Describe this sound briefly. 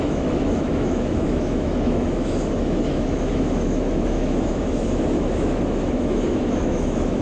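A metro car running through a tunnel, heard from inside the car: a loud, steady rumble of wheels and running gear. Faint high wheel squeals come and go.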